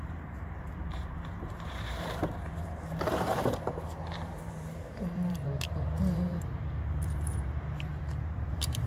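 A car's plastic underbody cover being handled and pushed back into place, with a scraping rustle about three seconds in. A few light metallic clicks of loose screws and a screwdriver on concrete follow near the end, over a steady low hum.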